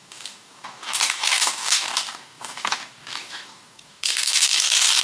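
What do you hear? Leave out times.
Blind-box packaging being handled and opened by hand.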